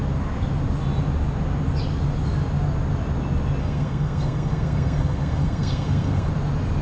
santo domingo, dominican republic, my aunts apartment, out of her window
santo domingo, dominican republic. Aunts apartment. ridiculous bird call, this is the sonic environment of many apartment complexes in santo domingo